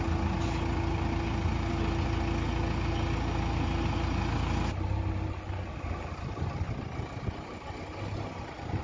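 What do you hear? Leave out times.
Diesel engine of a JCB 3DX backhoe loader running under load, with a JCB excavator's engine alongside.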